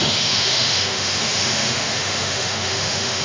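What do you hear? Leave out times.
Voumard 110 CNC T internal grinding machine running.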